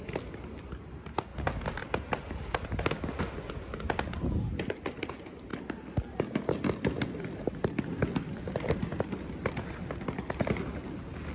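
Fireworks display going off: an irregular, rapid run of many sharp bangs and crackles.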